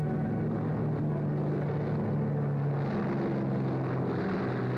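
Boeing 377 Stratocruiser's four radial piston engines at takeoff power during the takeoff roll: a loud, steady propeller drone that gains a brighter hiss about three seconds in.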